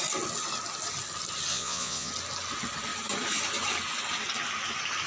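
Watery curry simmering in a pan over a gas burner, a steady hiss, while a metal spatula stirs it and knocks against the pan twice, just after the start and about three seconds in.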